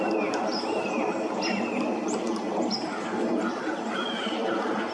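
Several birds calling in the woods, a quick run of short down-slurred notes and brief high chips, several a second, over a steady background hiss of ambient noise.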